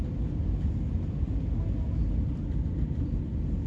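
Airbus A319 cabin noise on approach: a steady low rumble of engine and airflow noise heard from inside the cabin, with a faint steady hum above it.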